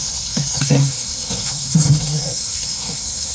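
Young macaques making a few short, low grunts, the first about a quarter of half a second in being the loudest, over a steady high hiss.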